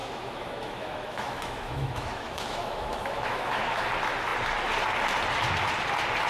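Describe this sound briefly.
Badminton match sound in an indoor arena.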